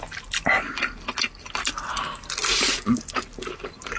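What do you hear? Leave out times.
Close-miked eating sounds: wet chewing and lip-smacking on braised pork belly and noodles, with a few louder slurps.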